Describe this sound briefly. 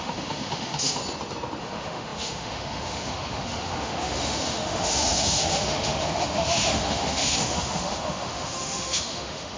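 Freight train cars rolling past close by, tank cars giving way to autoracks, with a steady rumble and clatter of wheels over the rails. A high-pitched wheel squeal rises and falls away in several stretches.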